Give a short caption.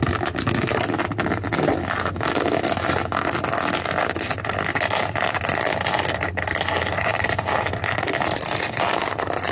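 The backs of fingernails scraping and scratching over an object close to the microphone: a continuous, dense scratching texture with many small ticks, fairly even in level throughout.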